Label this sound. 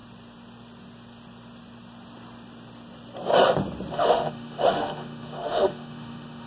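picture frame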